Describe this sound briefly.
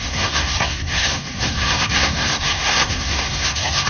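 A paper towel rubbing and scrubbing over the oily sump pan around the drain plug: a continuous scratchy wiping.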